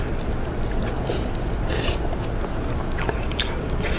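Close-miked eating sounds, with scattered wet squelches and small clicks of soft food being chewed and handled, over a steady low rumble.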